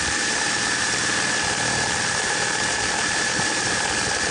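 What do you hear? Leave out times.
Makita JR3050T corded reciprocating saw running steadily under load, cutting through a 150 x 200 mm timber beam with a Bosch S 1542 K blade while a 5 kg hanging weight feeds it. A steady high whine sits over the cutting noise.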